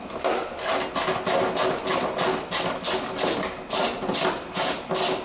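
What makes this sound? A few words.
ratchet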